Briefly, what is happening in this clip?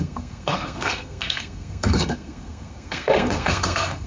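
Fried chicken pieces handled in a cardboard KFC bucket and set on a plate.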